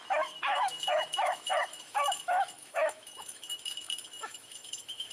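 Beagles baying while they trail a rabbit: about nine short barks at an even pace, stopping about three seconds in.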